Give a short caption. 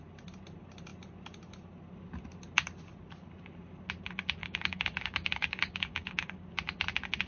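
Owlab Mr. Suit R2 mechanical keyboard with a POM plate, full foam dampening, lubed Zaku linear switches and GMK Norse keycaps being typed on. A few scattered keystrokes, one sharp and loud, come first.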